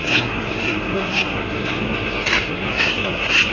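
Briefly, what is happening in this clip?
Footsteps scuffing on gritty pavement.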